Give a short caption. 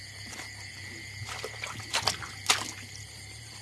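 Steady chorus of night insects, a continuous high trill.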